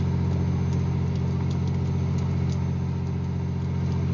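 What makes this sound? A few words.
boat engine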